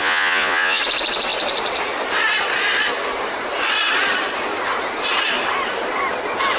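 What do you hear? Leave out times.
Nature ambience of assorted small birds chirping and calling over a steady hiss.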